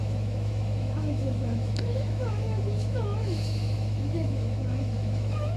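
A steady low hum, with a faint voice in the background and a few light clicks.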